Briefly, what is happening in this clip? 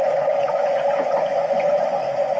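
Underwater swimming-pool ambience picked up by a submerged camera: a steady mid-pitched hum with scattered faint crackles and bubble sounds.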